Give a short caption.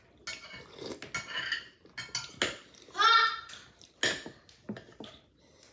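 Metal spoon clinking and scraping against a ceramic soup bowl during a meal.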